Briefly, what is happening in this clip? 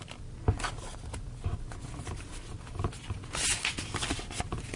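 Paper notebooks handled on a desk: scattered rustles, taps and clicks of pages and covers.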